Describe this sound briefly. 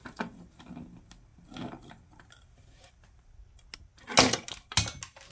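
A plastic HG Gundam Barbatos Lupus model kit being handled and posed: a run of small plastic clicks and rattles from its joints and parts.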